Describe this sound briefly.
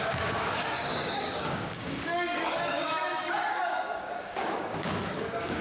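Basketball game in a gym: the ball bouncing on the hardwood floor amid shouting voices of players and spectators, all echoing in the hall.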